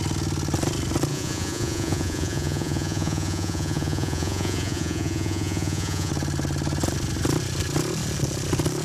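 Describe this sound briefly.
Honda Sonic 125 motorcycle's single-cylinder four-stroke engine running through its exhaust.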